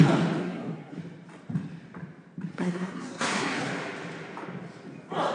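Heavy thumps of blows or bodies landing in a fight, about six of them at uneven intervals, each with a short echoing tail.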